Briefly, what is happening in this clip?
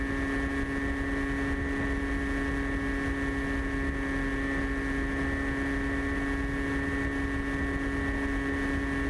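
Electric motor and propeller of a TBS Caipirinha flying wing, heard from its onboard camera, running with a steady drone over rushing wind.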